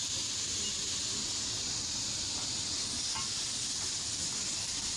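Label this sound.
frying food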